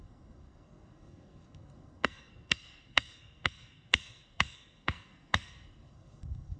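A wooden stake being driven into the ground with a hammer: eight sharp knocks, about two a second, each with a short ring.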